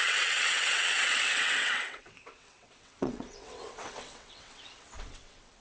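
A draw on a rebuildable dripping atomizer (RDA) vape: a steady rushing hiss of air pulled through its airflow, lasting about two seconds. A knock follows about halfway through, then quieter rustling and bumps of movement.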